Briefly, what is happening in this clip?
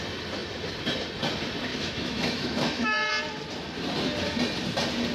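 Indian Railways mail express train of LHB coaches running past the platform: a steady rumble of wheels with clicks over the rail joints.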